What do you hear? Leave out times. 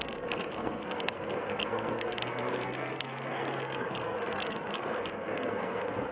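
Riding noise picked up by a bicycle-mounted camera: steady wind and road noise with frequent sharp clicks and rattles as the bike goes over the road surface.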